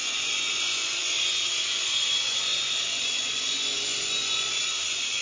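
JJRC SY003B Captor micro coaxial RC helicopter in flight: its small electric motors and twin rotors give a steady high whine.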